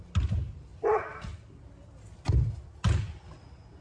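A soccer ball kicked hard twice, each kick a sharp thud followed about half a second later by another thud as the ball reaches the goal.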